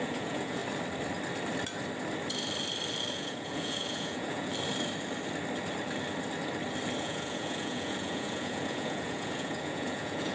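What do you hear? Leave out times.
Hand chisel cutting a wooden bed leg spinning on a wood lathe: a rough scraping hiss in repeated passes over the lathe's steady running noise.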